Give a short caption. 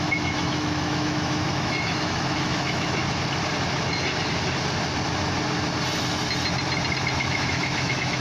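Heavy diesel engines idling steadily, a low, even engine note that runs on without a break: a self-loader truck and a tracked excavator at work.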